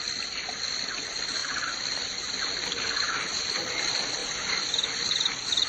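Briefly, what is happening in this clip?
Crickets and other insects chirping at night: a steady high trill.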